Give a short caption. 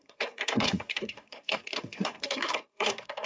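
A guitar pick rattling about inside a hollow acoustic guitar body as the guitar is shaken upside down to get it out through the sound hole: an irregular run of small clicks and rattles.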